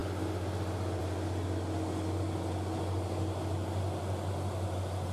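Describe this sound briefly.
Diesel engines of stone-laden Hino 500 dump trucks labouring up a steep grade.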